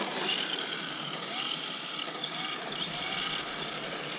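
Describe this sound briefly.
Tamiya TT-02 four-wheel-drive RC car's electric motor and gear drive whining, rising and falling with the throttle, as the car slides around on hard plastic tyres on asphalt.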